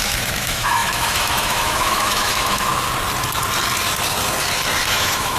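HO scale model train running along its track, picked up by a camera riding with it: a rumble full of rapid irregular clicks and crackles, with a steady high whine that starts about half a second in.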